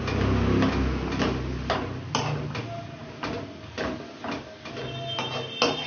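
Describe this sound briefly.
Spoon scraping and knocking against an aluminium kadhai as grated carrots are stirred in ghee.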